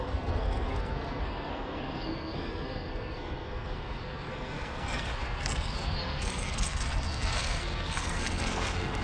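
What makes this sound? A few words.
fish splashing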